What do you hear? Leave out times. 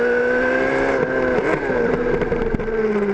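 Motorcycle engine under way, its revs rising and falling in long sweeps with a few sudden steps as the gears change.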